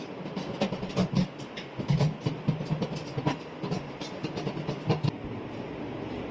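Irregular metallic clicks and scrapes of a hand screwdriver driving screws into the rear mounting holes of a flat-screen TV to hold a wall-mount bracket. The clicks stop about five seconds in.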